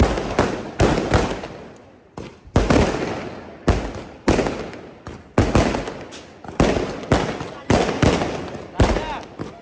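Fireworks bursting overhead, a rapid run of loud sharp bangs about one a second, each dying away in a brief echo, with short lulls between some of them.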